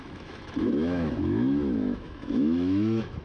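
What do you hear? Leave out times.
Husqvarna TE 300 two-stroke enduro motorcycle engine being ridden hard. It revs up and eases off over and over.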